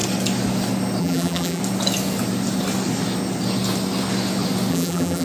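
Wet squishing, smacking and soft clicks of gloved hands peeling seafood and of chewing, over a steady low hum.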